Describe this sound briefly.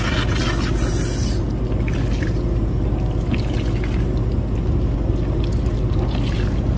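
Water from a salon shampoo-bowl sprayer running through lathered hair while hands squish and work the suds.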